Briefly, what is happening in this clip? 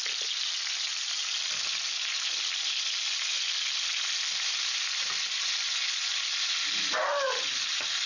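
Potato fries sizzling steadily in hot oil in a skillet. Short knocks come now and then as metal tongs turn the fries in the pan.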